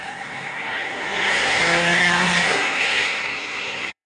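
A car driving past at speed, a rushing noise that builds to its loudest about two seconds in and then fades.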